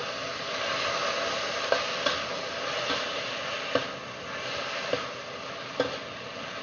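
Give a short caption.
Sliced okra stir-frying in a wok: a steady sizzle with the metal spatula scraping and clicking against the pan as it is stirred.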